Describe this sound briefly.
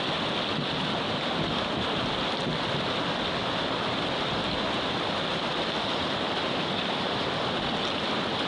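Whitewater rushing steadily through a river standing wave in rapids, an even unbroken wash of water noise.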